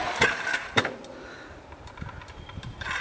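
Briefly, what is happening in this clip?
Stunt scooter riding on a concrete half-pipe: small hard wheels rolling on concrete in surges, broken by sharp knocks and scrapes of the scooter on the concrete and a metal rail.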